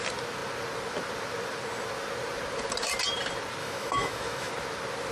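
Camp coffee gear being handled in a drawstring bag: a few light clicks, then one sharp clink with a brief metallic ring as the pieces knock together.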